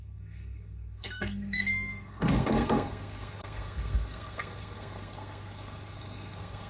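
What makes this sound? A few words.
air fryer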